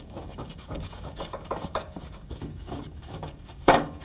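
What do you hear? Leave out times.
Small clicks and scrapes of screws being driven into a washer's sheet-metal front panel with a Torx 20 driver.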